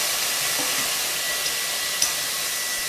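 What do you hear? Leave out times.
Rabbit meat sizzling in hot olive oil in a frying pan.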